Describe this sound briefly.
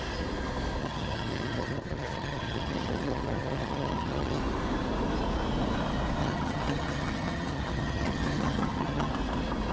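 Freight cars of a long CSX manifest train, tank cars, boxcars and covered hoppers, rolling past at track speed: a steady loud rumble with wheels clacking over the rail joints.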